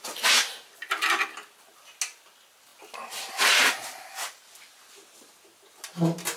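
Metal clanks and scrapes as the belt tensioner spring and pulleys of a Bolens 824 snowblower are worked by hand: several short separate clatters, with a longer scrape about three and a half seconds in.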